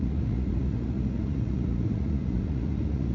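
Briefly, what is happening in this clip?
Steady cabin noise of a jet airliner in flight on approach, the engines and airflow heard from a seat over the wing.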